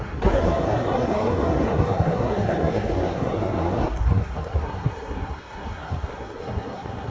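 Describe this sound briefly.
Rushing water of small whitewater rapids, with wind buffeting the microphone.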